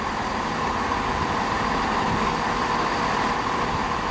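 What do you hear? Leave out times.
Class 66 diesel locomotive's two-stroke V12 engine running steadily as it hauls a train of loaded spoil wagons at low speed.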